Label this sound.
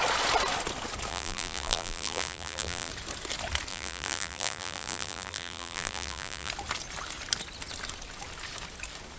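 draining water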